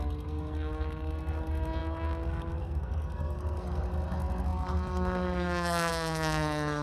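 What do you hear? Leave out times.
Aerobatic biplane's piston engine and propeller running at high power through a low pass.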